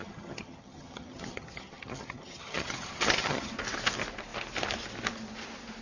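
Scattered light clicks, knocks and rustles of handling, the loudest about three seconds in, over a faint steady low hum.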